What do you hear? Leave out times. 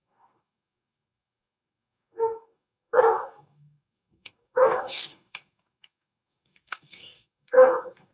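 A dog barking, about eight single barks at irregular intervals.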